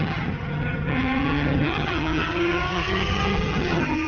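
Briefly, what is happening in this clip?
An engine revving up and down several times.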